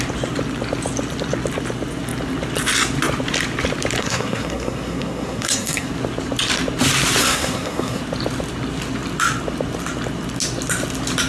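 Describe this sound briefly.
Eating and food-handling sounds: a plastic seafood-boil bag crinkling as hands pull food from it, with chewing, in short scattered bursts.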